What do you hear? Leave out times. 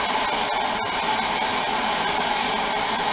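Handheld gas torch flame hissing steadily as it heats a copper pipe fitting for soldering.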